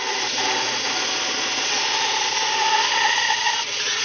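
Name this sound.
bandsaw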